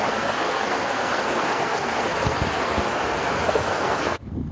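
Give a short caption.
Shallow mountain stream rushing over rocks between snowbanks.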